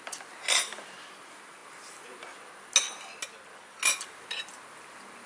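Cutlery clinking against plates and bowls while people eat: a handful of separate sharp clinks, the three loudest spaced a second or so apart.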